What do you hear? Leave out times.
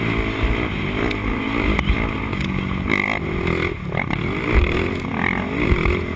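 Honda TRX450R quad's single-cylinder four-stroke engine under hard riding, revving up and easing off in turn, heard from onboard the quad.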